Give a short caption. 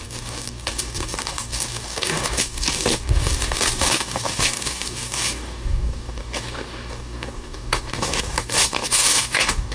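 Plastic wrapping on a Magic.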